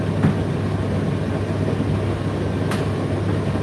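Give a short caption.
Indesit IDC8T3 8 kg condenser tumble dryer running mid-cycle, a steady hum of drum and fan.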